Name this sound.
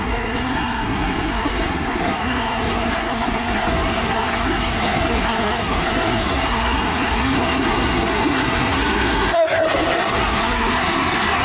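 freight train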